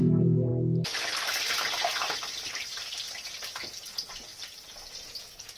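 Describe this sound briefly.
Battered food deep-frying in hot oil in a frying pan.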